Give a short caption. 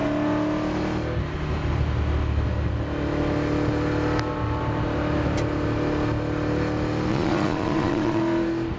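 Ford GT40 V8 engine heard from inside the cockpit at racing speed. It pulls hard with rising revs, dips briefly at gear changes, comes off the power under braking.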